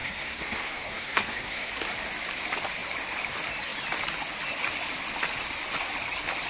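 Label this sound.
stream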